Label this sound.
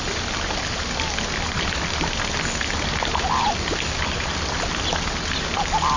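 animal call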